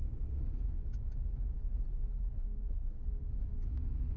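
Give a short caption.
A vehicle on the move: steady low road rumble, with a couple of pairs of faint clicks.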